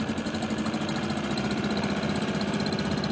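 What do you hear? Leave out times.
Small Suzuki outboard motor on an inflatable dinghy running steadily as the dinghy pulls away, slowly getting fainter.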